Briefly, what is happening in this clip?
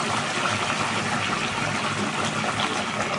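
Pot of fish curry bubbling steadily on the heat, a continuous, even simmer with fine crackles.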